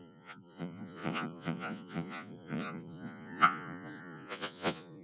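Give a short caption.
Metal spoon stirring flour and water into a thick batter in a plastic bowl.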